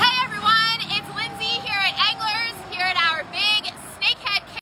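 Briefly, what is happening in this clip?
Indistinct chatter of voices over a steady low rumble like road traffic.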